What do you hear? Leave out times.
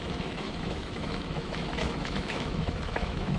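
Wind buffeting the microphone of a moving bike rider, a steady rumbling rush with a few faint clicks and rattles.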